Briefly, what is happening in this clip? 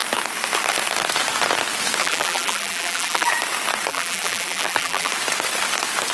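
Steady rain, with a dense scatter of individual drops ticking.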